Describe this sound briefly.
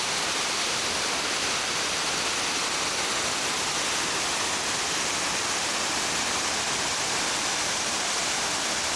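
Steady, unbroken rush of Nishi-Shiiya Falls, an 86 m waterfall, pouring into its plunge pool and throwing up spray.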